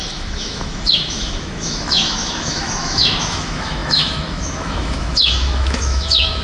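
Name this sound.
bird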